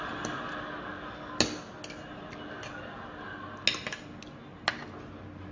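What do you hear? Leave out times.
Metal spoon and fork clinking and scraping on a ceramic plate while eating.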